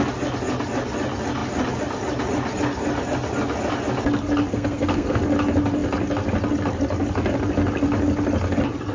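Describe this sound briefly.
Electric meat grinder's motor running steadily under load as it grinds jelly, a constant loud hum.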